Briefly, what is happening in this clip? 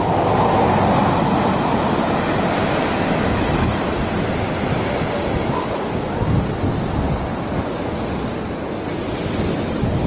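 Ocean surf washing steadily onto the beach, with wind buffeting the microphone.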